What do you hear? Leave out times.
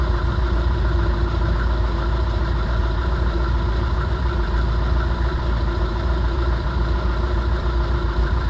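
Motor cruiser's engine running steadily, heard from inside the boat's wheelhouse at the helm.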